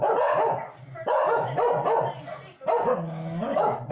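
Corgis barking repeatedly, about five or six sharp barks in quick succession, one a little drawn out near the end.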